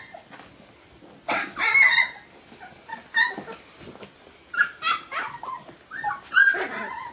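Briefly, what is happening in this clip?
A litter of three-week-old Rhodesian Ridgeback puppies whining, squealing and yipping in many short high calls.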